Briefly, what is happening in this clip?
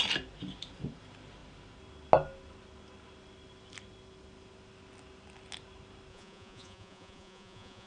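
Metal utensils against a glass mixing bowl. A quick run of taps and clinks comes first.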